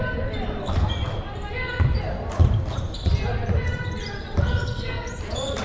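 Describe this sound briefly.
A basketball bouncing on a hardwood gym floor during play, with indistinct voices of players and spectators calling out throughout.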